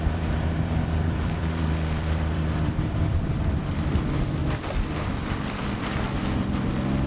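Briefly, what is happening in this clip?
Toyota Chaser JZX100 driving at a steady low speed, its engine running evenly, with wind buffeting the microphone and tyres hissing on the wet road.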